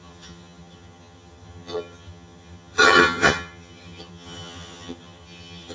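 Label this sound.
pot lid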